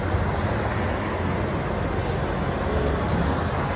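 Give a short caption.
Cars of a motorcade driving past on a city street: a steady rumble of engine and road noise.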